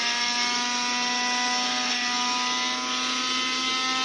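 Electric mixer grinder running at steady speed, an even motor whine, grinding pieces of brown bread into coarse crumbs in its steel jar.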